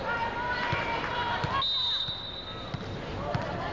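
Volleyball arena crowd noise with voices, and a few dull thuds of a volleyball bounced on the court floor as the server gets ready to serve.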